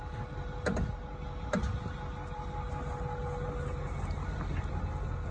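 Ford F-250 pickup's engine running, a steady low rumble with a faint steady whine. Two brief knocks about a half and one and a half seconds in.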